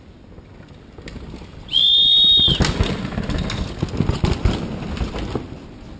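A single loud, steady whistle blast lasting under a second, warning of an approaching rider. Right after it a downhill mountain bike passes close on the dirt track: tyres crunching over loose soil with many sharp rattling clicks from the bike, dying away a few seconds later.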